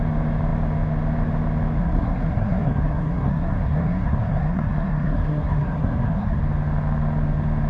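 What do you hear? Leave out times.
PS-28 Cruiser light aircraft's Rotax 912 engine and propeller running at a steady speed, a constant drone that holds one pitch throughout.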